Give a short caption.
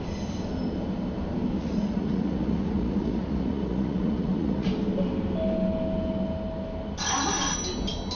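Diesel railcar heard from the cab on jointed track.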